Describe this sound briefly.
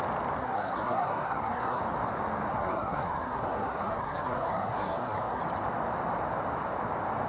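Long-tailed tits giving high, thin contact calls in short scattered runs, over a steady low background rumble.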